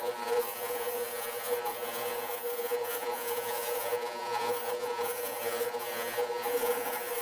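Wire wheel on an old electric motor scrubbing rust off a metal vise part: a scratchy hiss of wire on metal over the motor's steady hum. The hiss breaks off briefly a few times when the piece is lifted off the wheel.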